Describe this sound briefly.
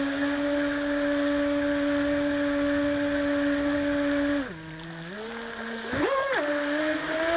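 Radio-controlled jet boat's motor and water-jet drive whining steadily under way, heard from on board.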